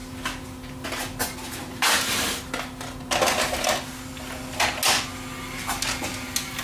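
A Panasonic PV4250 VHS deck's loading mechanism clicking and clattering as a cassette is pushed in and taken up by the machine. There are a few sharp clacks, the loudest about one and a half seconds in and about four and a half seconds in, with lighter mechanical ticks between.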